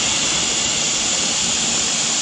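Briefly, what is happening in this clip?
Steady, high-pitched hiss-like chorus of insects such as crickets, unbroken and even in level.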